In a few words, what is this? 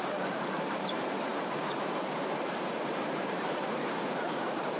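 outdoor ambience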